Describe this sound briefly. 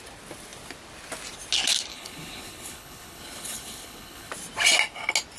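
Clicks, taps and scrapes of hard plastic and aluminium parts being handled and fitted together as an Atomstack air-assist pump's motor and plastic pump head are slid into its metal tube housing. The knocks come in short clusters.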